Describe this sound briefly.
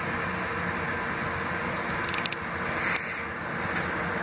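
A steady low hum.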